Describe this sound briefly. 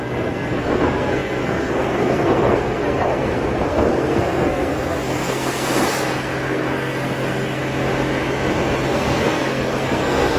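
Road and engine noise heard from inside a moving vehicle: a steady low drone under a rushing haze, with a few brief louder swells as other traffic passes close by.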